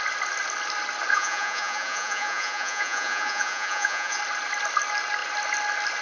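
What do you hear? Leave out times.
Several steady ringing tones held at once over a soft, even running-water hiss with scattered faint ticks, as in a sound-healing drone track.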